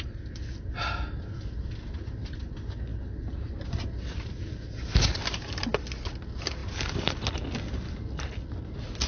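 Paper wrapper and cardboard food box rustling and crinkling as they are handled, with many small clicks and taps and one sharper knock about four and a half seconds in, over a steady low rumble.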